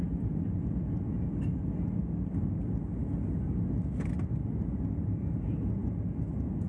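Steady low rumble of a jet airliner's engines and rushing air, heard from inside the cabin during the climb after takeoff. A short click about halfway through.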